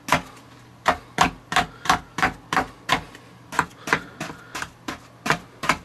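Blue plastic sand cutter chopping down through a slab of Wham-O Squishy Sand (kinetic sand) and tapping the cutting board beneath, one crisp tap per cut at about three a second. There is a brief gap just after the first tap, and the taps are softer a little past the middle.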